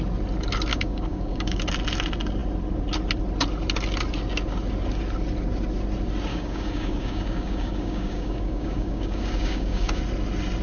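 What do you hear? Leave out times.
Chewing and mouth sounds from eating a soft ciabatta sandwich, with scattered short clicks and paper rustles, over a steady hum in a parked car's cabin.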